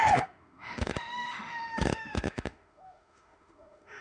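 Rooster crowing: the loud end of one crow falling off in the first half-second, then a fainter, longer crow about a second in. A few sharp clicks of scissors snipping tail feathers sound during the second crow.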